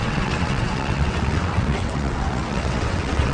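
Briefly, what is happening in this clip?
Steady city street noise: traffic rumble with wind buffeting the microphone.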